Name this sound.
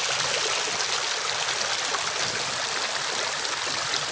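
stream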